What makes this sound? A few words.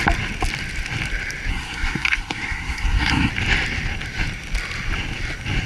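skis on snow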